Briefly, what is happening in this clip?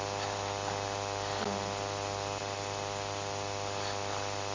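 Steady electrical mains hum and buzz, many even tones stacked together, over a steady hiss, with nothing else standing out.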